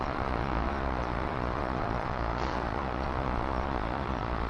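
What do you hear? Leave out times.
Steady outdoor background rumble and noise, with faint short high tones now and then.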